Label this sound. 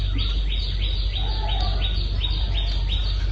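bird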